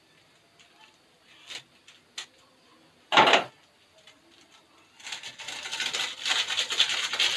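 Stirring in a metal cooking pot: a spoon scraping and rustling through the food for a couple of seconds near the end, after a single clunk about midway.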